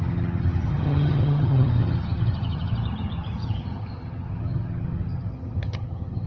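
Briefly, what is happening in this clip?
McLaren 600LT's twin-turbo V8 driving off and fading into the distance. Its pitch rises and falls with the revs.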